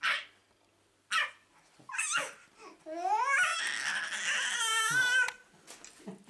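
Baby squealing and babbling excitedly: a few short breathy squeaks, then a long high-pitched squeal that rises and wavers for about two and a half seconds, starting about two and a half seconds in.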